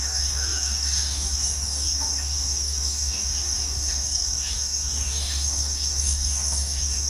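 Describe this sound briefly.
Steady high-pitched insect chorus trilling without a break, over a low steady hum.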